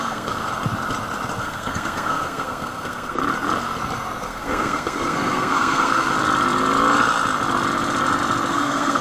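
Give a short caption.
Jawa 250/353 motorcycle's single-cylinder two-stroke engine running.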